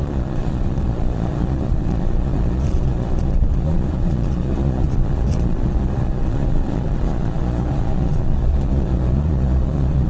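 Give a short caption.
Car driving along the road: a steady, loud low rumble of engine and road noise.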